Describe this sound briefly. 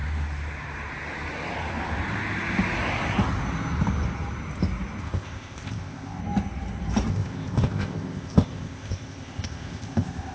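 Siemens Combino low-floor electric tram passing close by. Its wheels knock in an irregular run over points and crossings, with a steady rumble, a thin high whine and brief wheel squeals on the curve.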